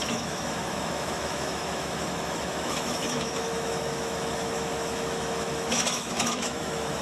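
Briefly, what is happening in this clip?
Case SR220 skid steer loader's 82 hp Case diesel engine running steadily at working revs as the machine drives and moves its bucket, with a whine that comes and goes a few times and occasional sharp knocks.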